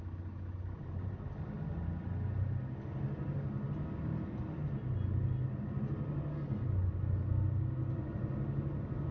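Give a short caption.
City bus heard from inside the passenger cabin while driving: a steady low engine drone with road noise, the engine note rising and falling several times as the bus speeds up and slows.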